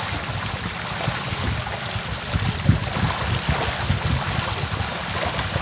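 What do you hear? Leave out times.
A dense school of caged fish splashing and churning at the water surface in a feeding frenzy, a steady rush of small splashes, with wind buffeting the microphone.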